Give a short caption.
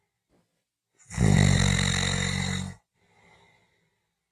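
Snoring in a slow, even rhythm.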